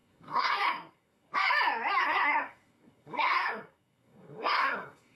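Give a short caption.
Husky puppy giving five yowling barks, each sliding down in pitch, the third the longest. It is the husky puppy's talking bark of annoyance at a cat that won't play.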